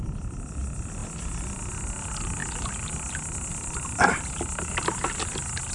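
Steady high-pitched insect chorus, with one loud sudden knock about four seconds in followed by several smaller clicks.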